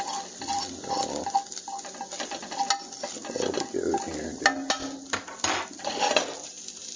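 Diced ham pieces sizzling in a nonstick frying pan while a metal fork stirs them, clicking and scraping against the pan, with the sharpest scrapes a little past halfway.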